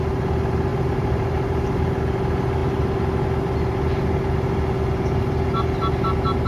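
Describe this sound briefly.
Batara Kresna diesel railbus running with a steady drone and low rumble.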